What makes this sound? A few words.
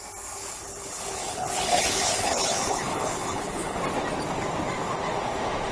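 freight train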